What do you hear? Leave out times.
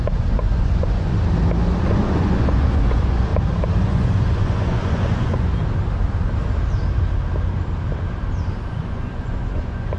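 City street traffic.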